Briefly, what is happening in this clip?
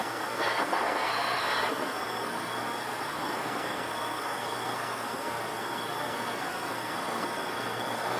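1982 Yamaha XJ650's air-cooled inline-four engine running under way, with wind rushing over the microphone and two short louder gusts.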